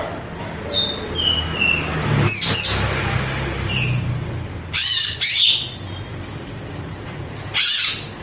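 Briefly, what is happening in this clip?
Male green leafbird (cucak ijo) singing in loud, separate phrases with pauses between them.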